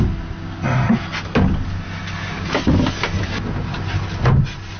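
Wooden floor panels being set down and knocked into place over an under-floor storage compartment: a series of separate knocks and thumps, about six in five seconds, with a steady low hum underneath.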